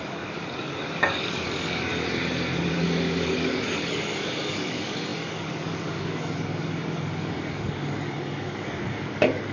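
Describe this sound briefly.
A few sharp knocks and clicks from an electric dry iron and its cardboard box being handled.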